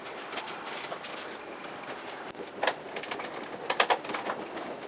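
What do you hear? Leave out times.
Light clicks and knocks of hands handling plastic model parts and hardware on a table, over faint room hiss.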